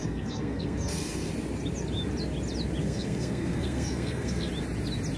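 Street traffic with a Transjakarta city bus running close by: a steady low engine rumble under road noise, cutting off suddenly near the end. Birds chirp over it throughout.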